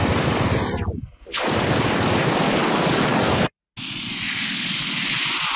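Image sonification made with Photosounder: a picture played back as sound, heard as a loud, dense hiss and rumble with sweeping edges as the shapes of the image pass. It cuts out for a moment a little past halfway, then comes back as a brighter hiss with less low rumble.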